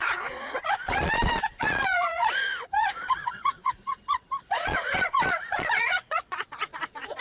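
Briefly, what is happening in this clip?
Cockatoo screeching and squawking in a string of loud harsh calls.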